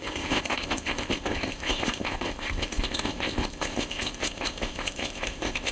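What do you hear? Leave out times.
Close-miked chewing of a mouthful of marinated raw shrimp and rice: wet mouth sounds with many small, irregular clicks.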